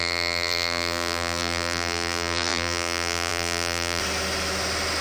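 Old Hitachi crawler excavator's diesel engine running steadily while the machine is worked on a low-loader trailer. Its low drone grows a little stronger about a second in.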